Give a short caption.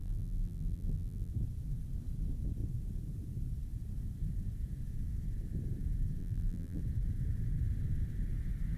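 A steady, loud low rumble with no clear pitch.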